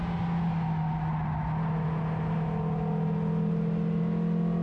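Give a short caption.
In-car sound of a Toyota Yaris's 1.5-litre 1NZ-FE four-cylinder engine held at high revs on track, with a steady engine note that creeps up slowly.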